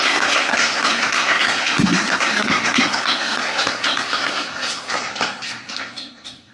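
Congregation applauding: many hands clapping, with a few brief voices in the crowd about one and a half seconds in, the applause dying away near the end.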